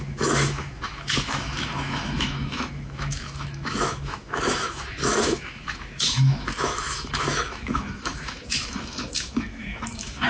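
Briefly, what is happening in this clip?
Close-up mouth sounds of a person eating jjolmyeon noodles with leafy greens: wet chewing, smacking and slurping in short, irregular bursts, with several louder slurps or bites scattered through.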